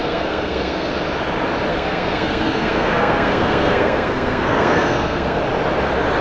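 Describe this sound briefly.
Japan Airlines Boeing 767-300ER's twin jet engines as it rolls along the runway: a steady rush of jet noise that grows gradually louder as the aircraft nears.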